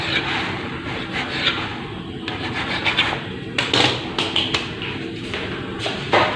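A kitchen knife scraping and cutting through soft rolled dough on a floured counter, with a few sharp knocks of the knife on the counter about three and a half to four and a half seconds in and once more near the end.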